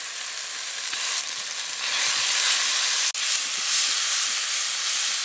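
Ground spice paste sizzling in hot mustard oil with fried onion and tomato in a kadai, stirred with a metal spatula. The sizzle gets louder about two seconds in and breaks off for an instant a little past the middle.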